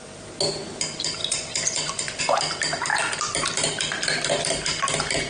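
A metal fork beating eggs and milk in a glass bowl, clinking against the glass in fast, even strokes that start about half a second in.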